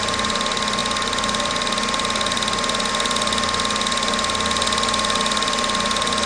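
Home-movie film projector running: a steady mechanical whir with a fine, rapid, even ticking and a thin constant high tone.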